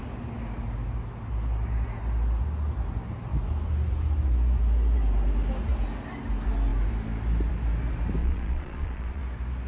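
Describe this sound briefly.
Street traffic.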